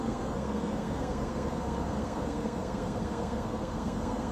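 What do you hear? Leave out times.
Steady road noise of a car cruising: tyre rumble and engine hum at an even level, with a faint steady drone underneath.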